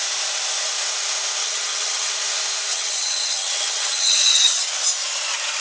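Electric miter saw running at full speed and cutting through a board, a steady motor whine and sawing noise that swells louder about four seconds in.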